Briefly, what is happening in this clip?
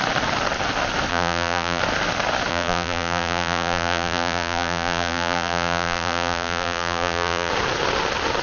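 Heavy rain falling through forest trees.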